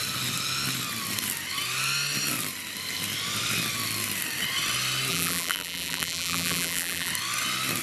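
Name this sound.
string trimmer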